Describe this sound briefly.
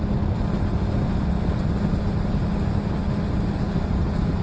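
DJI F550 hexacopter's six brushless motors and propellers whirring in flight, heard from the onboard camera as a steady drone.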